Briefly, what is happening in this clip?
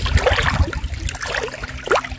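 Small lake waves lapping and splashing irregularly against a stony shore in the shallows.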